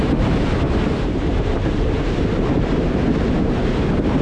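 Steady, loud rushing noise with a low rumble, typical of wind buffeting the microphone.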